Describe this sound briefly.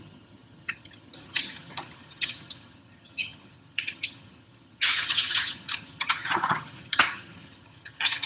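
Soft paper rustling and clicks from a large picture book's pages being handled and turned, in short irregular bursts.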